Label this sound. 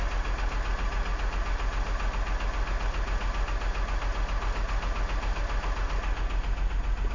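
toy truck horn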